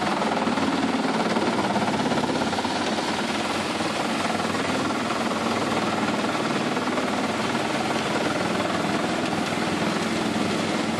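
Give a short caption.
Pezzolato PTH 1000/1000 truck-mounted wood chipper running under load while chipping scrap timber, a steady, continuous drone of engine and cutting drum.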